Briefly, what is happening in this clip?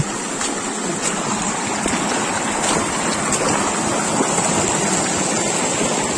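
Small rocky forest stream running and spilling over stones in a steady rush of water.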